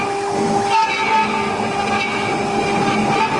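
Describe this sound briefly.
CNC router spindle running with a steady, whining hum of several tones while a conical engraving bit carves into MDF, with the noisy rasp of the cut underneath.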